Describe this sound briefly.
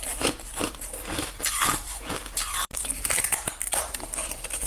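Close-miked biting and chewing of white, frosty freezer ice.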